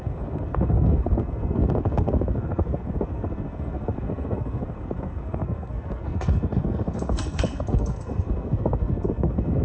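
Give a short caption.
Ceiling fan running, its downdraft buffeting the microphone as a loud, gusty rumble.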